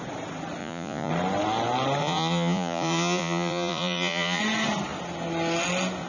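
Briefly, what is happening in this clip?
Rushing river water.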